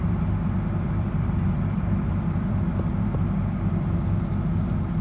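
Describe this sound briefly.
Steady low hum.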